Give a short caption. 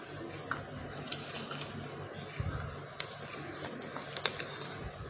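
Hands handling a small clear plastic cup on a laminated paper sheet: scattered light clicks, taps and rustles.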